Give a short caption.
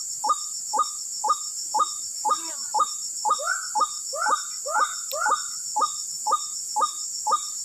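White-breasted waterhen (ruak-ruak) calling.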